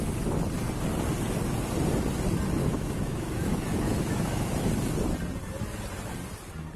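Wind buffeting the microphone outdoors, a loud steady rumble that eases about five seconds in.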